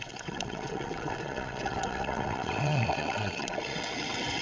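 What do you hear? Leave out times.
Scuba diver's regulator breathing heard underwater.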